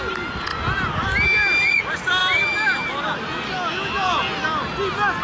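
A group of children's voices shouting and cheering over one another, many short overlapping yells.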